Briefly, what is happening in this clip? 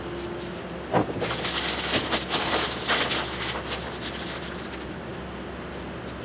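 Handling noise from spray-painting work.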